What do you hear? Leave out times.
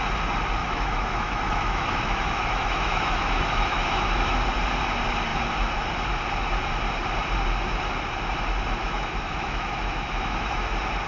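Steady driving noise of a vehicle on the move: road and wind noise with the engine running underneath, swelling a little now and then.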